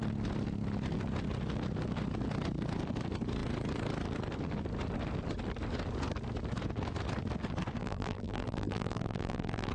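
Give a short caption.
Exhaust of a Yamaha XT660X's single-cylinder four-stroke engine, running steadily and heard close to the exhaust outlet.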